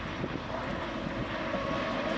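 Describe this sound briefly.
Union Pacific diesel freight locomotives passing close by, their engines running with a loud, steady drone and a few sharp clicks.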